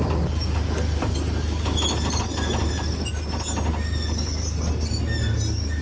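Narrow-gauge train rolling past on steel rails, its wheels squealing in scattered high squeals with clicks over a steady low rumble.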